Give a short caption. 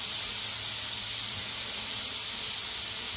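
A steady high hiss like sizzling, unchanging throughout.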